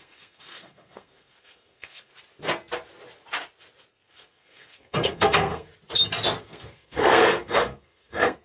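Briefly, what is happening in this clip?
Metal clinks and rattles.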